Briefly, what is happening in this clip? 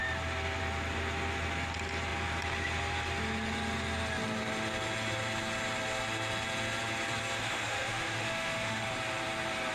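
Small gas engine of a converted Razor scooter running at high revs while riding, its pitch wavering up and down.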